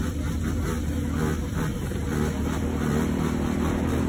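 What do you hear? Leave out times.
Sport ATV engine running loud and steady under throttle, its pitch holding with only small rises and falls.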